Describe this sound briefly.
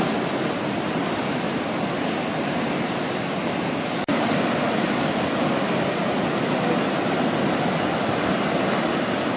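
Ocean surf breaking and washing, a steady rush of white water.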